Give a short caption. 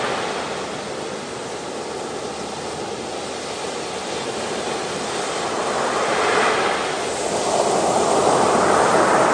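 Ocean surf on a beach.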